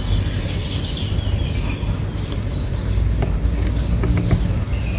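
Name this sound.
cabin air filter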